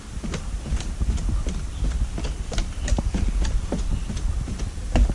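Footsteps going down wooden stairs: hard knocks on the boards about twice a second, over a steady low rumble.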